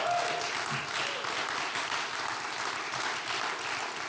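Audience applauding, many hands clapping steadily, for a member's multi-year recovery milestone.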